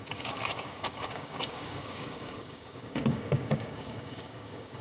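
Low steady hum inside a car's cabin, with a few faint ticks early on and a quick run of three soft thumps about three seconds in.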